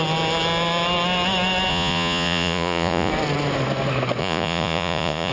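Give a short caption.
125cc two-stroke TaG racing kart engine heard close up from the kart itself, revving up along the straights and dropping in pitch as the kart slows for corners, rising and falling several times.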